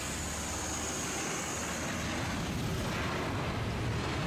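Jet engines of a Boeing 737 airliner running loudly as it touches down and rolls out on the runway, with a steady heavy noise and a high whine that fades about two seconds in.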